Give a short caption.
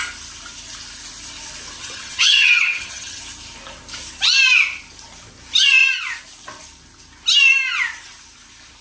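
Very young kitten mewing over and over, about fourteen short, high-pitched cries that rise and fall, as it is washed under running water in a sink. Tap water runs steadily underneath.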